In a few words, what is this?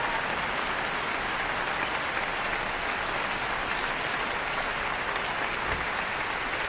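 applause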